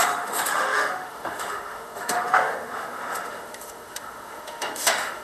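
Steel clanking and rattling: crane hook, rigging hardware and structural steel knocking together while ironworkers connect a hoisted beam, in several sharp ringing knocks with quieter rattling between.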